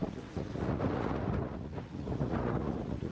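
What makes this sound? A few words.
wind noise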